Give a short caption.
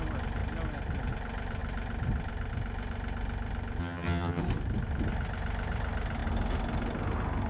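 John Deere compact tractor's diesel engine running steadily while its front loader carries a steel dumpster.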